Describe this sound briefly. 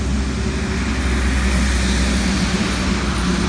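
Traffic on a wet highway: passenger coaches and trucks going by, their diesel engines running under a steady hiss of tyres on the wet road.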